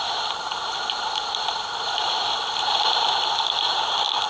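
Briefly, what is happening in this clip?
Electric power steering rack of a 2021 Tesla Model Y Long Range making irregular light clicks, like a ball rattling in a paint can, over a steady hiss. The owner traces a clicking felt in the steering wheel to the rack.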